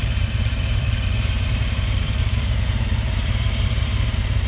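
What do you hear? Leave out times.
Land Rover Discovery's engine idling steadily close at hand, with an ATV's engine running nearby.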